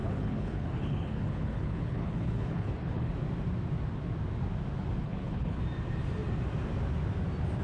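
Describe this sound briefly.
Street traffic with a steady low rumble of motorbikes and cars.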